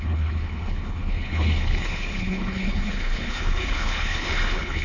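Low rumble of wind buffeting a hood-mounted camera, with the car's engine running underneath as the car turns. A hiss builds up about one and a half seconds in.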